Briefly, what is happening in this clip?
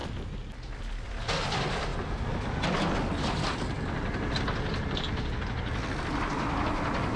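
Wind rumbling on the microphone as an electric mountain bike is ridden, with scattered clicks and knocks from the bike rattling over rough ground.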